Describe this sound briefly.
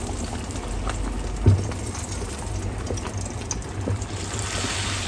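Fish frying in hot oil in a pan, sizzling steadily, beside a pot of dal at a boil.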